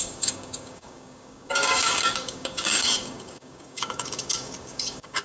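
Small metal screws and a screwdriver clicking and rattling against a sheet-metal hard-drive cage, in two spells of light metallic clinks, some briefly ringing.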